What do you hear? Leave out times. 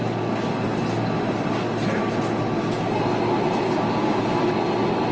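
Inside a JR Kyushu 305 series electric train car.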